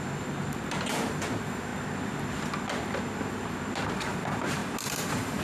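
Short plastic clicks and knocks from an analog multimeter and its test leads being handled against a washing machine's plastic top console, a handful of them with a quick cluster near the end, over steady background noise.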